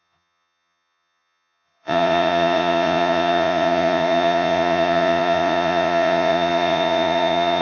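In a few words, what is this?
helicopter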